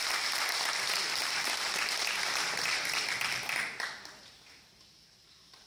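Audience applauding, the clapping dying away about three and a half seconds in to a quiet hall.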